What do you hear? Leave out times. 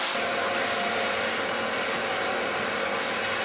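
Oxy-acetylene torch hissing steadily as it heats a wrought-iron collar band.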